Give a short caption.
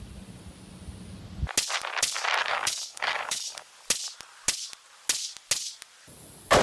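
Rifle gunfire from a 20-inch heavy-barrel 6.5 Grendel AR-15.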